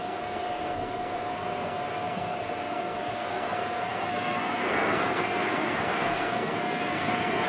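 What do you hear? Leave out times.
Airliner engines heard from near the runway.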